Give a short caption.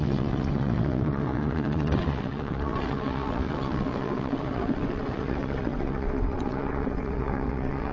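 A steady low engine drone with a few faint knocks.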